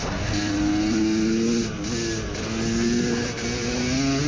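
Yamaha YZ250 two-stroke dirt bike engine under way on a trail, its pitch climbing and dropping several times as the throttle is worked and gears change.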